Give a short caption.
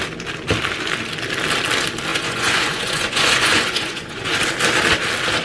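Clear plastic zip-top bag crinkling and rustling steadily as it is handled, filled and pressed shut on a countertop, with a few sharp clicks and light knocks.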